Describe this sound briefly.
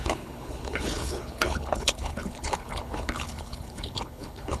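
People eating: chewing and biting, with many small clicks and scrapes of utensils on the cast-iron pot-lid grill, over a steady low hum.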